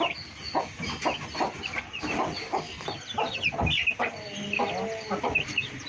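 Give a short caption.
Country chickens clucking, over a constant stream of quick, high chick peeps.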